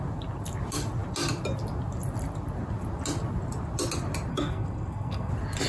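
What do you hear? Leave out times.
Metal chopsticks clicking a few times against a ceramic bowl of glass-noodle soup.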